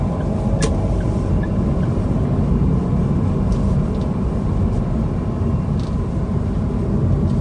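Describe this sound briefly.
Car driving in city traffic, a steady low rumble of engine and road noise heard from inside the cabin.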